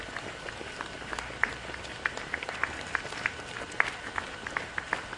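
Running shoes slapping on asphalt as a group of runners passes: many sharp, irregular footfalls, several a second, over steady outdoor hiss.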